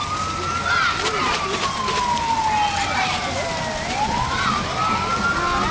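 A vehicle siren on a slow wail: the pitch climbs in about a second, then slides down over roughly three seconds, and climbs again near the end.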